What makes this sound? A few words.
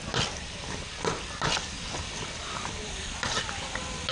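stir-frying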